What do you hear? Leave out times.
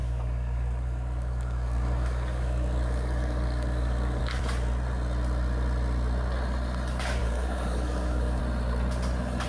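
Hyundai mini excavator's diesel engine running steadily under work, with a few brief sharp knocks over it.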